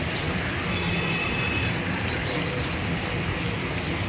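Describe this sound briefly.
Steady outdoor ambience: a constant low rumble under an even hiss, with faint bird chirps.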